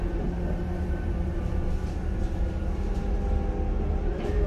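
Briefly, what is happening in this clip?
Scania K230UB bus heard from inside the cabin while driving: its turbocharged Scania DC9 five-cylinder diesel and ZF Ecomat automatic gearbox give a steady low rumble with whining tones that slide up and down in pitch with the bus's speed. Light clicks and rattles from the body and fittings come through over it.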